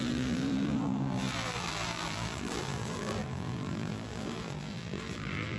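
Motocross dirt bike and quad (ATV) engines revving as they ride the track, the pitch rising and falling with the throttle.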